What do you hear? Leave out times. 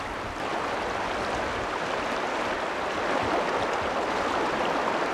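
River water flowing, a steady even rushing noise.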